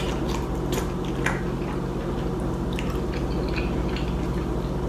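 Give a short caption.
People eating noodles with chopsticks.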